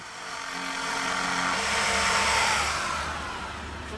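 A motor vehicle passing by: its engine and tyre noise swells to a peak about halfway through, then fades away.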